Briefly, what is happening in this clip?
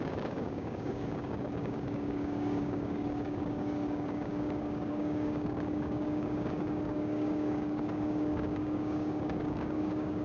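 Raider 26 powerboat's 460 cubic-inch Ford big-block V8 with a Volvo Penta DPX sterndrive running flat out.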